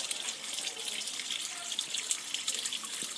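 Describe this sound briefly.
Water steadily splashing and trickling into a koi pond, a constant hiss with fine droplet ticks.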